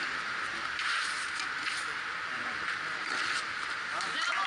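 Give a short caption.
Outdoor clay-court tennis match: a steady background hiss with a few isolated sharp hits of racket on ball.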